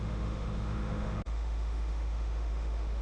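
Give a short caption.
Brockway 260 truck's diesel engine running steadily at highway cruise, heard from inside the cab with road noise.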